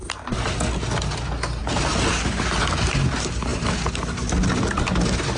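Handling noise from a handheld camera carried through rooms, with footsteps: rustling with scattered small clicks and knocks, and one louder thump about four and a half seconds in.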